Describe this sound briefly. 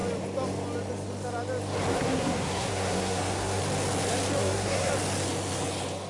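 Tornado electric fodder crusher (drabilka) grinding straw fed by hand into its hopper. A steady motor hum sits under a loud rushing grind that swells while straw is going in and eases briefly several times between armfuls.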